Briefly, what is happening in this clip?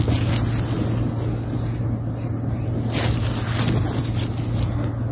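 Cotton jersey t-shirt being handled and turned over by hand.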